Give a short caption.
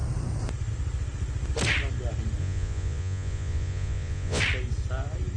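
Kawasaki Dominar 400's single-cylinder engine idling with a steady, low, rapidly pulsing exhaust note.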